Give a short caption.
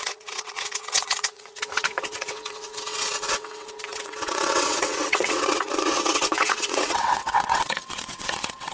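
Utility knife with a Lenox Gold titanium-edge blade cutting channels into drywall along the butt joints: a long run of short, irregular scraping and tearing strokes as the blade scores the paper face and gouges the gypsum. A faint steady tone sits underneath.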